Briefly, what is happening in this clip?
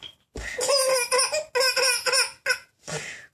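A toddler laughing in two long bouts of quick, high-pitched belly laughs.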